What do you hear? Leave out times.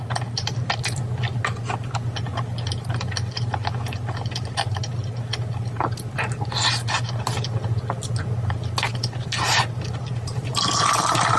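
A person chewing and crunching food.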